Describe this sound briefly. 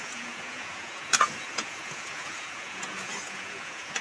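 Steel ladle clinking and scraping against a steel kadhai as a wild-potato curry is stirred, about half a dozen sharp clinks at irregular intervals over a steady hiss from the pan.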